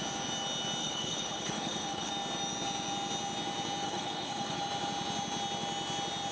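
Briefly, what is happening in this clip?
Boeing CH-47 Chinook helicopter heard from inside the cabin while it hovers over a sling load.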